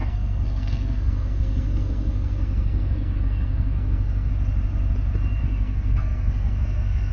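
Lexus LX470's 4.7-litre V8 idling steadily, heard close at ground level as a low, even rumble.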